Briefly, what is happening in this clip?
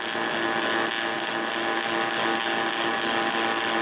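Pulse-on-pulse aluminum MIG welding arc, 4043 wire on 6061 aluminum, giving a steady buzzing hum over a crackling hiss.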